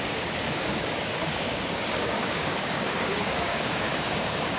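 Steady, even rush of water from a forest stream pouring over a waterfall.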